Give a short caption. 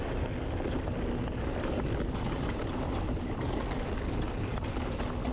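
Mountain bike riding down a gravel trail, heard from the camera on the rider: a steady rush of wind on the microphone over tyres rolling on dirt and stones, with scattered clicks and rattles from the bike over bumps.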